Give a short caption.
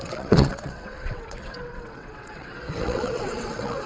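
Electric drive motors and gearboxes of RC rock crawlers whining as they crawl over wet rock in a shallow stream.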